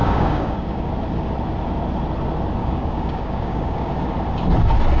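Road and engine noise of a Hobby motorhome driving, heard from inside the cab, easing slightly about half a second in. About four and a half seconds in comes a brief, loud low rumble.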